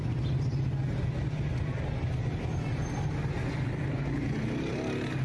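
A steady low mechanical drone, like a motor running, that holds level throughout.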